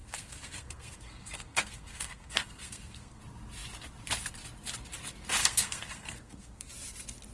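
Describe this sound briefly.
Dry cattail leaf strips crinkling, rustling and snapping as they are interlaced by hand into a weave.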